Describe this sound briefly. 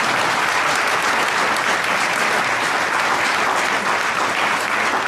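Many people applauding: dense, even clapping at a steady level, in response to a recited poem.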